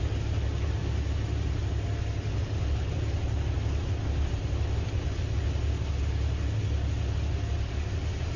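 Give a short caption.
Steady low in-cab drone of an International semi truck's MaxxForce 13 diesel engine cruising at highway speed.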